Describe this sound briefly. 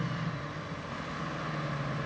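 A car engine running at a steady, unchanging pitch, growing steadily louder as the car drives up and approaches.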